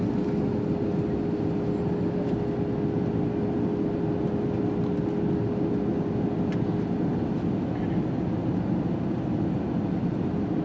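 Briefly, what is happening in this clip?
Steady cabin noise of an Airbus A320-family jet airliner in flight, engines and rushing airflow with a steady hum tone, during the descent for landing.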